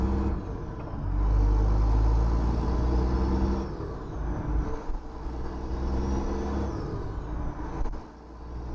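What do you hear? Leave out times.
Detroit Diesel engine in a Freightliner truck, heard from inside the cab, pulling away and accelerating up through the gears of a 13-speed transmission.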